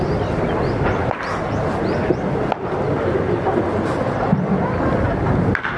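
Several sharp, isolated cracks of baseballs at practice, the loudest about five and a half seconds in, over a low murmur of voices with birds chirping.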